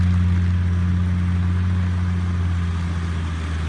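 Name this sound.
car engine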